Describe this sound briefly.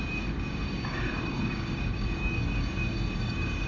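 A steady low rumble with a hiss over it and a thin, constant high-pitched whine, with no distinct knocks or strikes.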